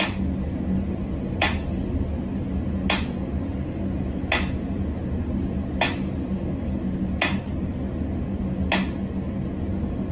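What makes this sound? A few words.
metronome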